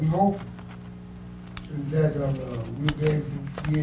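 A man's voice speaking indistinctly into a small room's sound system over a steady low hum, with a few sharp clicks and light rustles in between.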